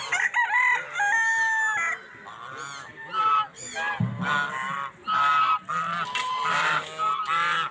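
A flock of domestic geese honking over and over, many short calls overlapping.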